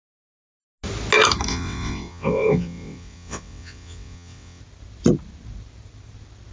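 Handling of small plastic items: a sharp click about a second in followed by a short rustle and a brief squeak, then a light click and a duller knock about five seconds in, as a plastic lip gloss tube is handled and its applicator wand pulled out.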